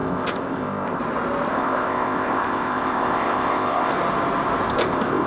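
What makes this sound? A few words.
car engine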